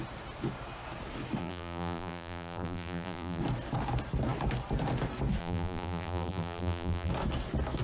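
Hands folding and scrunching a strip of plastic deco mesh on a cutting mat: quick, irregular crinkles and light taps, sparse at first and busier from about two and a half seconds in.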